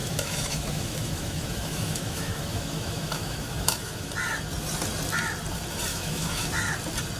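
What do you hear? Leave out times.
Sesame balls deep-frying in a large iron kadai of hot oil: a steady sizzle of foaming oil, with a few sharp clicks of a metal skimmer against the plate and pan.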